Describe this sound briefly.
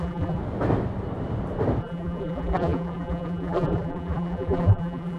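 JR West 223 series 2000 electric train running at speed, heard from inside the car.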